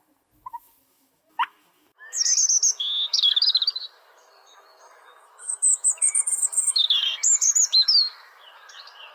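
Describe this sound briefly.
A puppy barking in a quick series of short, sharp yips.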